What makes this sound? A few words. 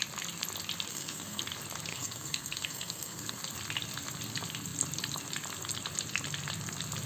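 deep frying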